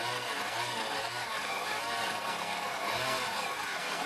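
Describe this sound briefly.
Two-stroke petrol chainsaw idling.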